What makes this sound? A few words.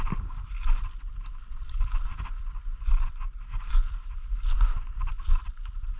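footsteps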